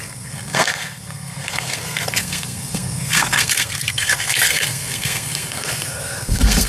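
A spade cutting and scraping into damp, root-filled soil, with crunching strikes every second or so and heavy low thuds near the end.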